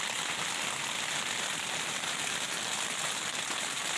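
Heavy rain falling steadily on a tent, heard from inside, as an even hiss with scattered drop ticks.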